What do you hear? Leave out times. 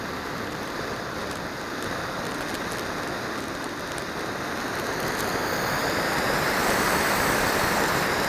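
Airflow rushing over the plane-mounted 808 #16 keychain camera's microphone, mixed with the flying wing's motor and propeller, a steady noisy rush in flight.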